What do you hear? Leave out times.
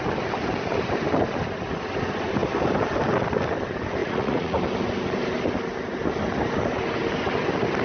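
Steady noise of a vehicle driving on a wet mountain road in heavy rain: tyre, wind and rain noise with a faint low hum.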